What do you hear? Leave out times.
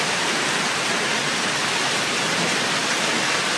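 Thunderstorm: steady rain hiss with thunder rumbling low.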